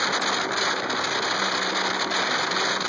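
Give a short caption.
Polaris RZR XP 900 side-by-side's parallel-twin engine running under load, its pitch rising and falling with the throttle. Heavy wind noise on the microphone covers much of it.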